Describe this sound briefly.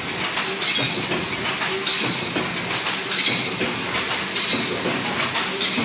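Mechanical wire mesh welding machine for 3–6 mm wire running in production.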